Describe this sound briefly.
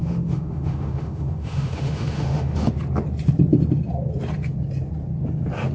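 Hands pressing and sliding carpet tile into a stair tread's nosing trim: scattered light scrapes and knocks.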